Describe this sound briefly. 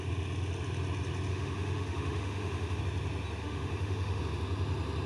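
Diesel locomotive approaching with a train of coaches.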